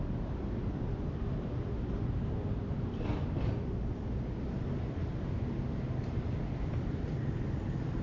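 City street ambience: a steady low rumble of road traffic, with two brief hisses about three seconds in.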